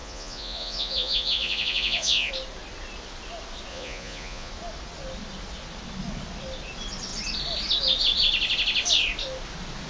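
Woodland birdsong: a songbird sings two short trilled phrases, each ending in a quick flourish, one near the start and one about seven seconds in. A lower two-note call repeats about once a second in the background.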